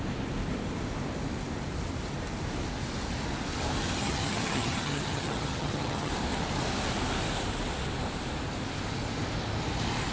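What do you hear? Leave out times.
City street traffic on wet pavement: cars and trucks passing with tyres hissing on the wet road over a steady low rumble.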